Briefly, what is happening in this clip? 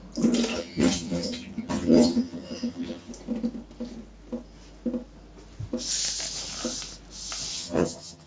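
A cloth rubbing and wiping over a hard window sill. Scattered knocks and clatter of things being handled run through it.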